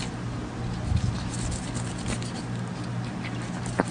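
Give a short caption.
Fillet knife slicing through a snook's scaly skin and flesh, a run of small crackling ticks as the blade cuts over and through the scales.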